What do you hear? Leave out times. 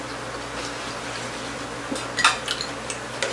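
Eating sounds at a table: a few faint, sharp clicks and clinks.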